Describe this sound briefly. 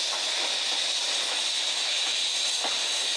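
D51 steam locomotive passing close at low speed.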